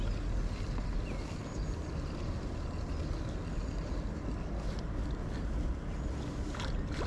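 Steady low rumble of wind on the microphone and water noise around a fishing kayak on the sea.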